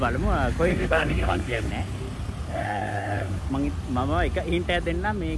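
A man talking, with one drawn-out vowel held steady for over half a second about two and a half seconds in, over a steady low rumble of road traffic.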